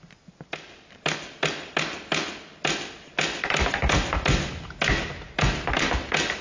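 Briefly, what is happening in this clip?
Flamenco footwork: a dancer's shoes striking the stage floor.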